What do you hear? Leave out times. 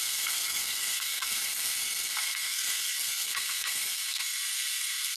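A cloth rag rubbing oil onto a wooden saw till, with soft wiping, over a steady high hiss, and scattered sharp clicks and knocks as the wood is handled on the bench.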